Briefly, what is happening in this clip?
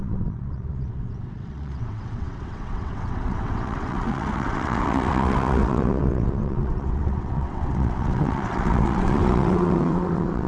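Cars driving along the road past the microphone.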